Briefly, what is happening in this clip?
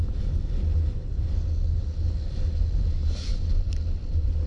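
Motorcycle engine running with a steady low rumble.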